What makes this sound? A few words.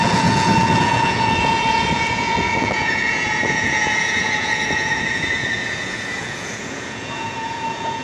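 train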